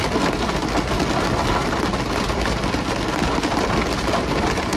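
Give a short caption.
Steady rain falling on a car window, many individual drops ticking over a continuous wash of rain noise.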